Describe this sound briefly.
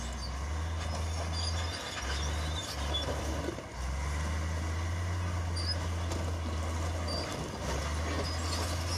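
Komatsu crawler bulldozer working under load: a heavy diesel engine rising and falling, with high squeals and scrapes from its steel tracks and the stones it pushes.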